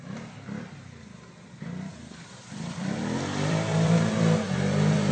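ATV engine revving while the quad drives into a mud hole: faint and uneven at first, then climbing about three seconds in and held at high revs under load in the mud.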